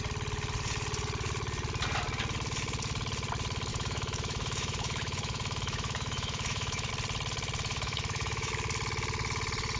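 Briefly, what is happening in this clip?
Small motor running steadily, turning a miniature roller press through a belt as sticks are fed between the rollers.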